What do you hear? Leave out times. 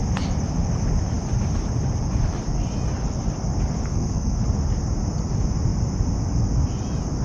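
Steady high-pitched insect chorus.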